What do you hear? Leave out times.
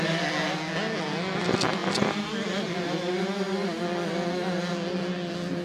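Two-stroke 85cc motocross bikes racing, their engines revving up and down as they ride round the track.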